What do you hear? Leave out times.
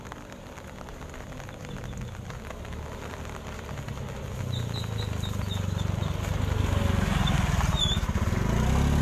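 Light rain pattering on a wet road, a faint crackling hiss with fine ticks.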